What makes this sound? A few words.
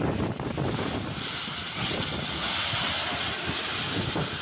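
turboprop aircraft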